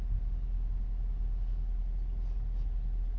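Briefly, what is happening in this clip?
Car engine idling, heard from inside the cabin as a steady low rumble with a faint steady hum above it.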